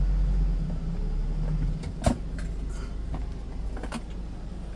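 Small pickup truck's engine running at low speed while the truck is manoeuvred, heard from inside the cab, with a steady low hum that eases a little about two seconds in. A sharp click a little over two seconds in, with a few fainter clicks after.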